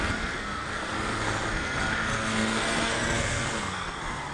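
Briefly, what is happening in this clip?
Brushless electric motor and propeller of a radio-controlled Piper J-3 Cub model, heard from on board under the wing, with wind rushing over the microphone.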